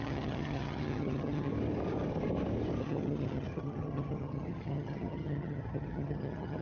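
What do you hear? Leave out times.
An engine running steadily with a low drone, under a broad rushing noise.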